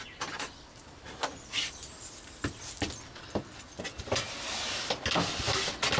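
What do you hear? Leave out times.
Handling noises: a scatter of small clicks and knocks.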